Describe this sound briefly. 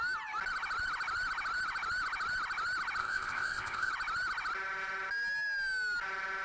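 Whelen siren system on a Ford Crown Victoria Police Interceptor sounding two tones at once through its two front-bumper speakers: a slow wail rising and falling under a rapid yelp.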